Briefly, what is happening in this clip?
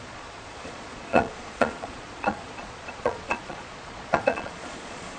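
Camshaft being slid out of a Gen 4 LS V8 engine block.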